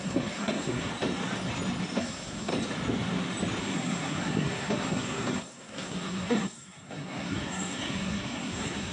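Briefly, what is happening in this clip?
Passenger train coaches rolling slowly past close by: a steady rumble and rattle of steel wheels on the rails, with thin high wheel squeals now and then.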